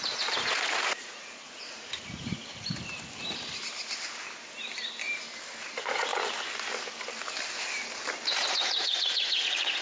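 Wild songbirds singing, with scattered chirps and, near the end, one fast trill of rapid notes falling in pitch. Soft rustling of potting soil and plant pots being handled comes at the start and again partway through.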